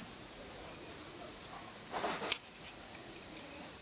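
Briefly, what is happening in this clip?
A steady, high-pitched drone of insects calling, with scattered light clicks and knocks over it.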